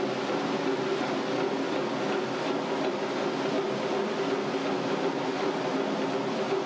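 Steady rushing of a waterfall pouring into a pool, with faint steady tones underneath.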